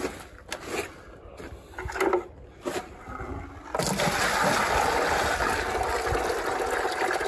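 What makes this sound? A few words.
water filling bucket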